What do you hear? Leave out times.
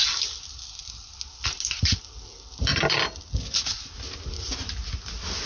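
Quail eggs frying in butter in a cast-iron skillet, sizzling and crackling with sharp pops, the butter overheated.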